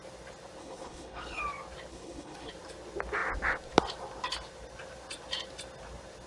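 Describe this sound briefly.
Kittens meowing.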